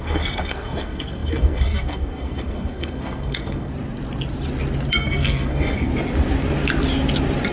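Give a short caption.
A metal fork clinking and scraping on a ceramic plate as noodles are picked up and eaten.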